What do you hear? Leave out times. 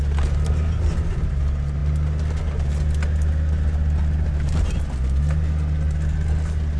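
Land Rover Discovery 2 Td5's five-cylinder turbodiesel engine droning steadily at low revs, heard from inside the cabin while crawling over a rough track.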